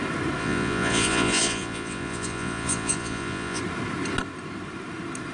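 A metal ladle clinking and tapping against a metal camping pot as miso paste is worked into the boiling seafood soup, a scatter of light clicks with one sharper click about four seconds in, over a low steady rumble.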